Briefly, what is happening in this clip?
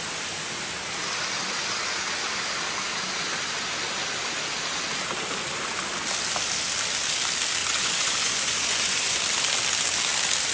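Water running and dripping inside a concrete railroad tunnel, a steady rain-like hiss and patter of water streaming down the walls and onto the gravel floor. The sound changes abruptly a few times.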